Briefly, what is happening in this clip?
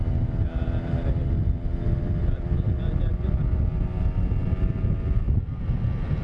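Yamaha RX-King two-stroke single-cylinder engine running while the bike is ridden.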